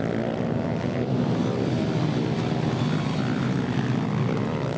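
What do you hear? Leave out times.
Several pit bikes racing together, their small engines buzzing and revving up and down as the riders accelerate and pass.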